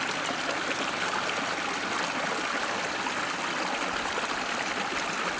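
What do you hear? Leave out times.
Mountain stream running over rocks in small cascades: a steady rush and splash of water.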